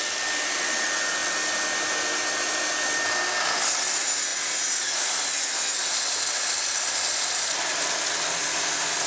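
Festool track saw running steadily as it cuts a long miter along its guide rail in a hardwood board.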